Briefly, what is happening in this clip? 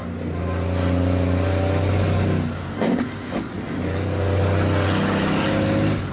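Heavy truck's diesel engine running under load, heard from inside the cab.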